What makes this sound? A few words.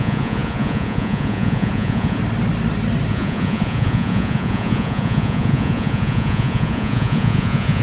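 combine harvester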